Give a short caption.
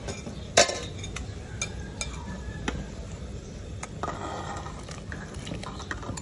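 A metal spoon and ladle clinking and scraping against an aluminium cooking pot and a plate.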